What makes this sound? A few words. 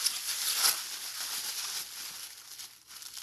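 bubble wrap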